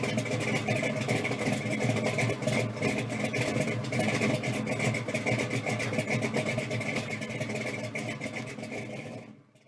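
Ford Falcon pro street car's engine running steadily with a rapid, even firing rhythm, fading out to silence near the end.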